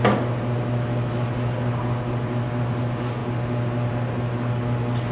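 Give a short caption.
A steady low hum from a running appliance motor.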